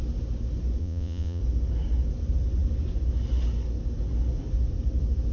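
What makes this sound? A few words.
room tone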